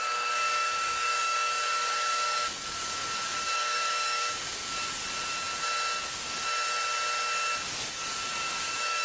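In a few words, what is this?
power tool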